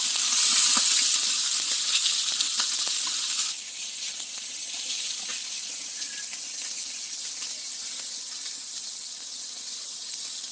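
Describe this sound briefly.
Chicken wings sizzling on a barbecue grill grate, a steady hiss with scattered small pops.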